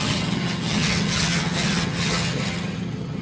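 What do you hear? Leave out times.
John Deere ride-on lawn mower engine running steadily as the mower drives along a paved driveway. It gets louder and noisier.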